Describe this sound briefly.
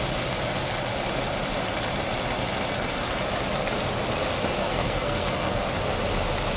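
Steady hissing from a Primus gas cartridge camp stove burning under a pan of shrimp and squid.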